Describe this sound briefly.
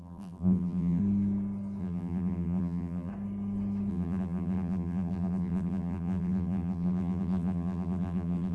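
Midea front-loading washing machine on its wash cycle: the drum motor hums steadily as it tumbles the wet laundry with water sloshing.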